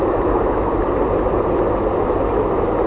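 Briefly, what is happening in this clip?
Shallow stream water rushing steadily over a rocky riffle.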